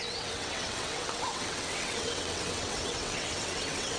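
Woodland ambience: a steady hiss with faint, scattered bird chirps and a thin, steady hum underneath.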